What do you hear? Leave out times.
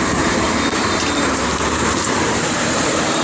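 Steady background drone.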